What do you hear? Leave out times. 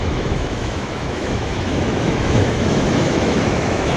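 Surf washing in over the sand in two long surges, with wind on the microphone.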